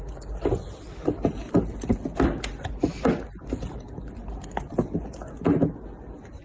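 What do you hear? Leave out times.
Doberman chewing raw meat, with irregular wet smacks and teeth clicks.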